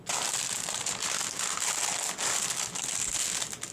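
Paper packaging crinkling and rustling as it is handled, starting a moment in and going on as a dense, continuous crackle.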